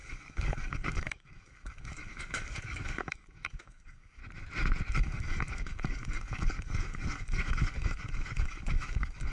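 Running footsteps and the knocking and rubbing of a body-worn camera on its wearer. The strides get heavier and faster about halfway through, as the runner sprints across pavement and grass.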